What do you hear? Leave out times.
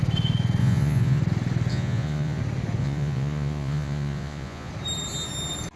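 A motor vehicle engine running close by, a low rumble with fast even pulses, mixed with street traffic.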